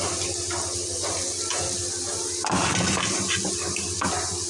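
A metal spoon scraping and clinking against a ceramic plate as cooked cauliflower filling is scooped up, with the loudest clinks about halfway through and a sharp one near the end. Underneath is a steady faint sizzle of a paratha frying on the griddle.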